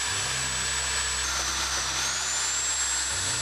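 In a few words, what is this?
rotary tool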